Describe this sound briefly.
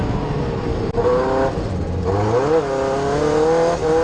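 Cosworth engine of a Fiesta Proto 4x4 off-road racing car, heard from inside the cockpit at race pace.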